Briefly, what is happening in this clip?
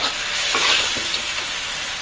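Fried mackerel tuna pieces frying in chili paste in a metal wok, a steady sizzle.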